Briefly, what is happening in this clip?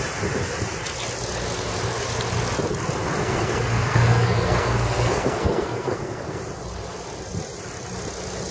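Wind buffeting the microphone of a camera on a moving bicycle, with road traffic going by on the road alongside.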